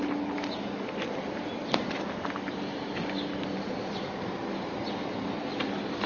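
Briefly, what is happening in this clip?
Footsteps on gravel, with scattered bird chirps and a steady low hum behind them.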